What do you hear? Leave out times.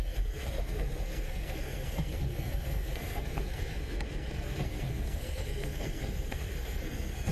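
KiHa 30 and KiHa 37 diesel railcars running along the track, heard from inside the car: a steady low rumble of engine and wheels on rail.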